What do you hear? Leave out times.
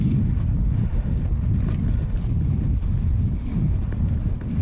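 Wind buffeting the microphone of a handlebar-mounted action camera on a moving mountain bike, a steady low rumble mixed with the bike jolting over cobblestones.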